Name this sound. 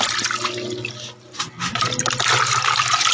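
pouring water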